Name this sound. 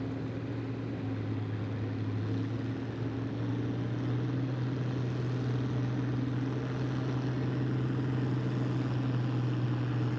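tractor engine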